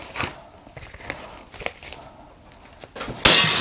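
A yellow paper padded mailer being cut open with a knife: faint scrapes and clicks, then near the end a loud half-second rip and rustle of paper as the envelope is torn open.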